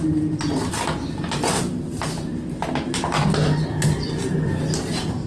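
Stiff clear-plastic blister packaging clicking and crackling as it is pried open by hand to free a motorcycle brake shoe, with one louder snap about three seconds in.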